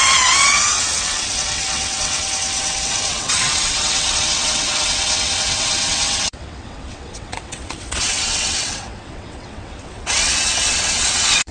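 Bosch cordless screwdriver turning bolts on a motorcycle radiator cover bracket in several runs. A long run whines up in pitch as it starts, a quieter stretch of clicking follows, and two shorter runs come near the end.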